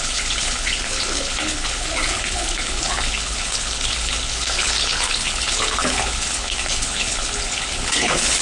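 Sliced onions sizzling in hot oil with whole spices in an aluminium pressure cooker, a steady hiss with small clicks as they are stirred in the pot. The stirring clicks get louder near the end.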